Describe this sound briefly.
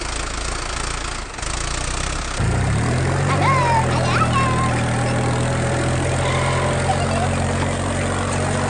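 Tractor engine running.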